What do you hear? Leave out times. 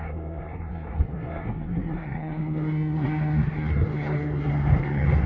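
Small single-engine propeller plane flying overhead, its steady engine drone growing louder as it comes closer.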